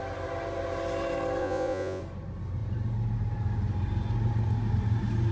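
A BNSF diesel freight locomotive's multi-note air horn sounds one held chord for a road crossing and cuts off about two seconds in. The locomotives' diesel engines then rumble past at close range.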